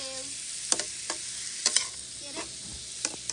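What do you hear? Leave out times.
Metal spatula scraping and clinking against a black wok while chicken pieces are stirred, over the steady sizzle of meat frying on a wood fire.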